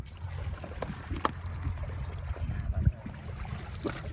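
Muddy water sloshing and dribbling as hands grope through a shallow, silty ditch, with a couple of sharper splashes, one about one and a half seconds in and another near the end.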